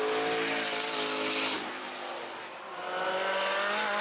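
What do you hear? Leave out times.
A high-performance car accelerating hard.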